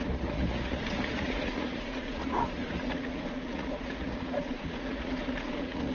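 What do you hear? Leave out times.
Mountain bike riding at speed down a dirt trail: a steady tyre hum with rolling rumble and wind buffeting on the camera microphone, and a few small rattles.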